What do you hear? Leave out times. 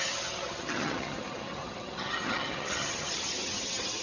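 Steel wheel rim roll forming machines running.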